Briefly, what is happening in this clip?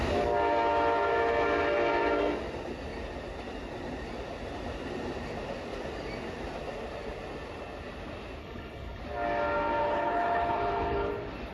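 Amtrak Superliner passenger train, led by diesel locomotives, rumbling through at speed.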